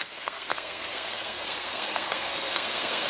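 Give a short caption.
Model railway train running along its track.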